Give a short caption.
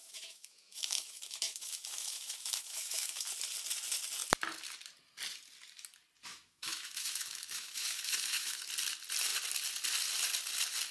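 Thin plastic bags crinkling and rustling as they are handled and opened, in uneven spells with short pauses.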